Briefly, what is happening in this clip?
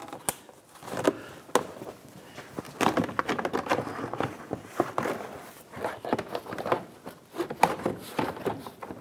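Plastic front fender liner of a Volkswagen GTI being slid and pushed into place.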